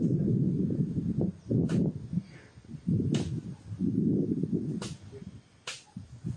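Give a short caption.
A tree-cutting tool at work, recorded on a phone.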